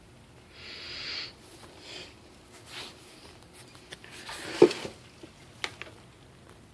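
Close, breathy puffs of air into the microphone, a few short breaths in a row with the longest about half a second in. About four and a half seconds in comes a sharp knock, the loudest sound, and a lighter click follows a second later.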